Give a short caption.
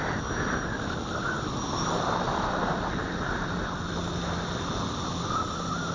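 Radio-controlled model aircraft in flight, heard from its onboard camera: a steady rush of wind over the microphone with a faint steady motor tone underneath.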